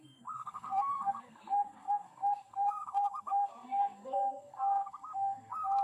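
Zebra dove (perkutut) cooing: a steady series of short, clipped coos, about three a second. A faster, higher trill comes in four short spells over the coos.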